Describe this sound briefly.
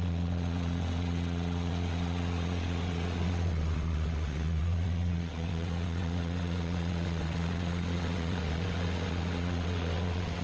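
Pitts Special biplane's piston engine and propeller running steadily at high power in flight, heard from inside the cockpit as a loud, even drone.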